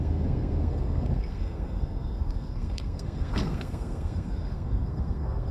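Casting with a light spinning rod and reel: a swish about three and a half seconds in and a few sharp clicks from the reel and line, over a steady low rumble.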